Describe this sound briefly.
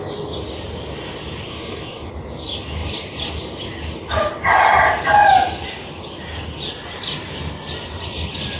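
Small birds chirping in quick short notes throughout.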